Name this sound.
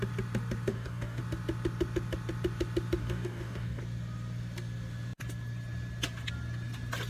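plastic cups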